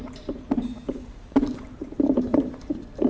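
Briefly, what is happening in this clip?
Drum kit struck sparsely in free improvisation.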